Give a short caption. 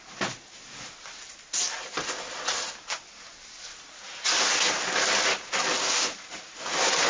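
Freshly baked tandoor flatbreads being handled and stacked: crisp crusts crackling and rustling.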